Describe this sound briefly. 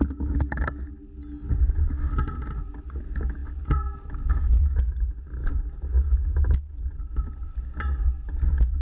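Motorcycle running at low speed with heavy wind rumble on the microphone.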